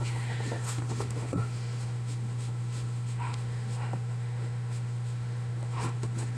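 Black pug puppy moving about on fleece bedding: soft rustles and scratchy clicks, with one sharp knock about a second in, over a steady low hum.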